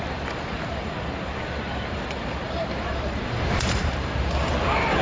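Ballpark crowd murmur, then a single sharp crack of a bat hitting a pitched ball into a ground ball about three and a half seconds in. Crowd noise rises after it.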